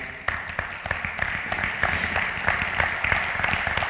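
Audience applauding: a steady, dense patter of many hands clapping.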